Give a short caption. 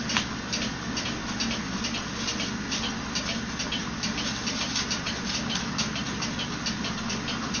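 Small flat brush dabbing and stroking copper metal leaf, the thin foil crinkling in a run of quick, light ticks.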